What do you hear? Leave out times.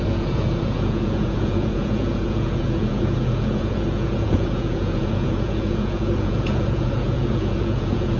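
Steady low mechanical hum with a few faint ticks scattered through it.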